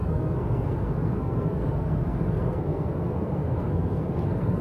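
Steady low rumble of a car driving at speed on a paved road, heard from inside the cabin.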